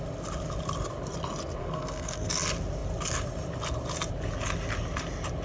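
Close-up chewing of curly fries: a run of short, irregular crunches and mouth clicks over a steady low hum inside a car.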